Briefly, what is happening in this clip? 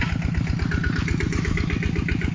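Engine of a two-wheel walking tractor running steadily as it ploughs the field, with a fast, even thud.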